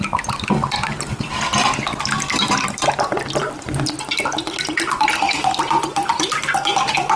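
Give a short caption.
Water trickling and dripping from a soaked terracotta chia pet figure into a pot of water as it is turned to drain, with many small irregular drips and splashes.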